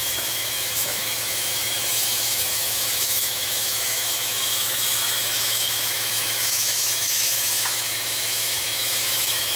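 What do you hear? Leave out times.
Pressure washer spraying soapy water through a foam lance onto cattle: a steady hiss of spray, with a steady low hum underneath.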